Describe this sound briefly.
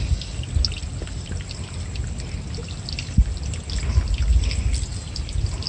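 Outdoor ambience.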